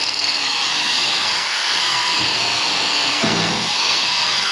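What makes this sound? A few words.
drill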